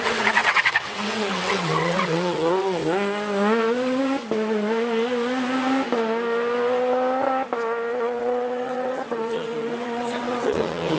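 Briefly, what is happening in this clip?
Two rally cars pass one after the other, each accelerating hard up through the gears. The engine note climbs, drops at each upshift and climbs again.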